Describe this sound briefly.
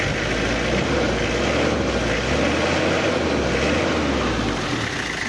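Turbocharged Toyota Kijang diesel engine running at idle.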